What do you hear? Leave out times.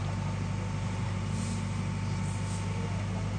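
A steady low machine hum runs throughout. Over it come a few brief splashes of water as catfish break the surface of a plastic tub.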